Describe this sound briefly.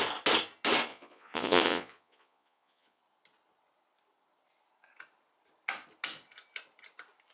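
Sharp metal knocks and clicks as a steel pin is worked into the receiver of a Remington 870 shotgun.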